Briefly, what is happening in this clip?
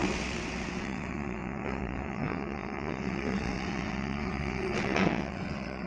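Long-reach excavator's diesel engine running steadily under hydraulic load.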